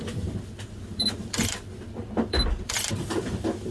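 Sony full-frame mirrorless camera with a Zeiss Sonnar 35mm lens taking two shots about a second and a half apart: each time a short high focus-confirmation beep, then the shutter firing a moment later.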